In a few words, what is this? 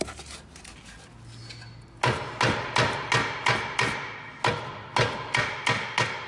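hammer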